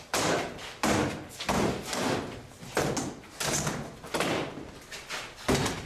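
Rattan swords and spears hitting shields and armour during SCA heavy-combat melee practice: an irregular run of sharp cracks and thuds, one or two a second, each echoing in the large hall.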